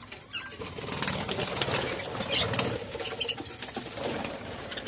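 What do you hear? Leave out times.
Budgerigars fluttering their wings and giving short chirps, with rustling and knocks close to the microphone.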